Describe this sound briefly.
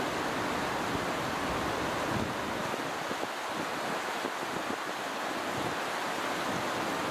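Steady rush of water pouring over the stepped weirs of a fish ladder and churning through a shallow river channel.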